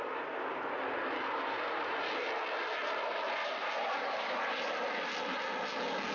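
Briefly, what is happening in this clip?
F-35 Lightning II fighter jet flying past, with the loud, continuous rush of its single Pratt & Whitney F135 turbofan.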